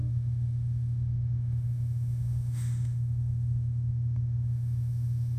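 A steady low hum, with a brief faint hiss about two and a half seconds in.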